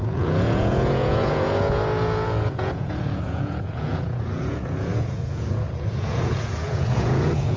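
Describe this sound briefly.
Economy-class V8 demolition derby cars running and revving hard, engine pitch climbing again and again as they accelerate into each other, settling into a steadier engine drone over the last part.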